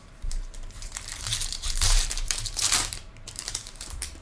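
Foil wrapper of a Bowman University Chrome basketball card pack being torn open and crinkled, in several rustling bursts over about three seconds, with a few lighter clicks near the end.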